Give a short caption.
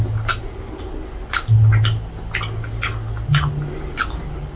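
A person chewing a soft Korean steamed bun (hoppang) with the mouth close to the microphone: a string of irregular, quiet mouth clicks and smacks, about a dozen, over a faint low hum.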